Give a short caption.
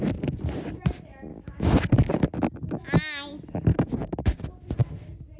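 Children's voices calling out in snatches over a busy stream of thumps and knocks from running feet, jumping and the handheld camera being jostled.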